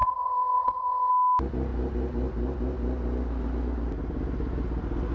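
A censor bleep, a loud steady beep lasting about a second and a half, cuts in just after the start. After it, a motorcycle engine runs steadily at low revs.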